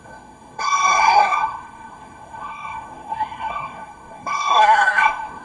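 Common crane calling: two loud, trumpeting calls, each under a second long, about half a second in and again near the end, with softer calls in between.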